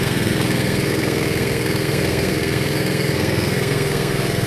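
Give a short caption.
Small engine running steadily, belt-driving a home-made dynamo generator.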